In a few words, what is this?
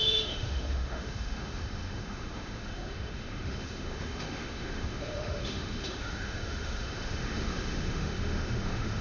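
street traffic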